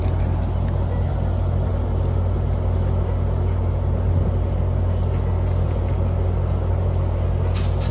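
F59PHI diesel-electric locomotive running with a steady low drone while its train stands at the platform, with a brief high-pitched sound near the end.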